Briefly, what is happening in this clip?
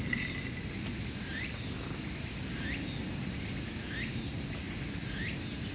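Steady high-pitched chorus of insects.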